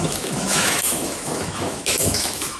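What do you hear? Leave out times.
A poodle and macaws moving about on a wooden floor around a metal seed tray: scattered sharp clicks and scuffles, with a few soft snuffling sounds from the dog.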